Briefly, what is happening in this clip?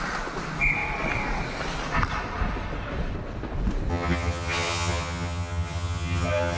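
Hockey skates scraping and gliding on rink ice, heard from a helmet-mounted camera.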